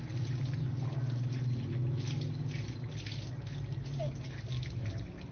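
Water from a garden hose running and splashing over a dog's coat and wet concrete as the dog is rinsed, over a steady low hum.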